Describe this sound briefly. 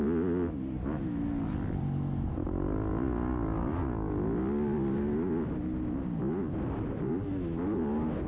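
Motocross bike engine revving hard, its pitch rising and falling again and again as the rider opens and closes the throttle.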